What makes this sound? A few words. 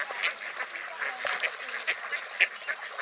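duck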